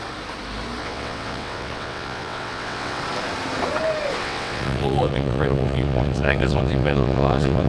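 Jeep engines running at a low idle, with faint voices. About four and a half seconds in, a closer idling engine and people talking get louder.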